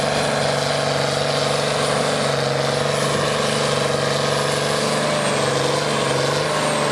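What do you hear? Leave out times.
Diesel tractor engine working hard at full load while pulling a weighted sled through soft ground.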